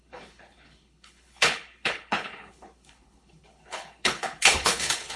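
A series of sharp knocks and clunks from things being handled in a kitchen: three knocks a couple of seconds in, then a louder run of clatter with a dull thud a little past the middle.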